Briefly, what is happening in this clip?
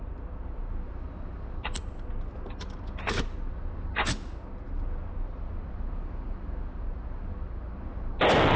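AR pistol gunfire in an indoor range.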